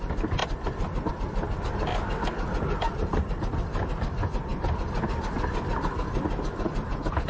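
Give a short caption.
A 15-inch-gauge steam train hauled by the locomotive River Mite running along the line: a steady rumble of wheels on rail with frequent clicks.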